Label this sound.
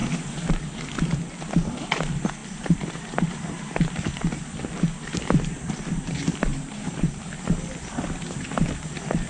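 footsteps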